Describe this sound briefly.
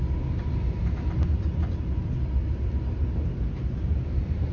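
Passenger train running, a steady low rumble heard from inside the carriage.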